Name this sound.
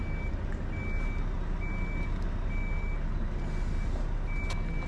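reversing alarm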